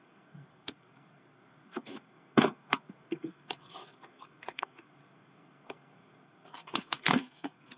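Shrink wrap and plastic packaging on a trading-card box crinkling and crackling as it is cut open with a knife and pulled off. Irregular crackles and clicks, loudest about two and a half seconds in and in a quick run around seven seconds.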